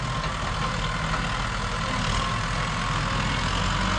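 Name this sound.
diesel engine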